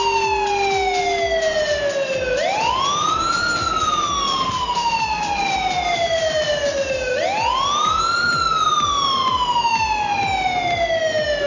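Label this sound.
siren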